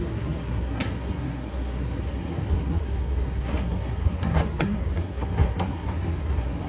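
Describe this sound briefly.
Komatsu 170 excavator's diesel engine running steadily under working load as it moves sand with its tilting bucket, with a few short knocks and scrapes from the bucket and attachment.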